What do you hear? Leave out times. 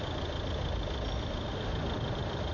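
Steady road and engine noise of a moving motor vehicle.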